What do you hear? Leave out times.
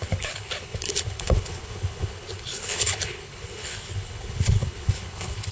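Rustling of futon bedding and cloth with scattered soft taps and clicks as a kitten plays on it.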